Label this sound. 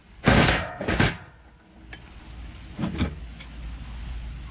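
hammer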